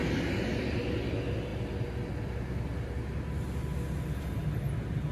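Avanti West Coast Pendolino electric passenger train moving along the platform, a steady low rumble of wheels and running gear.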